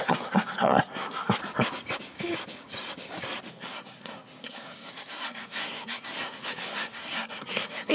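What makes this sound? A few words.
dog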